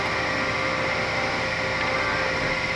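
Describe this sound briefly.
Steady hiss with a faint, constant electrical hum: room tone with no distinct event.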